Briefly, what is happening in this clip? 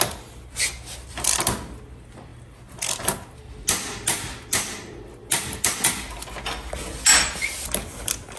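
Ratchet wrench clicking in quick runs of strokes with short pauses, tightening the front wheel axle and brake caliper bolts on a motorcycle.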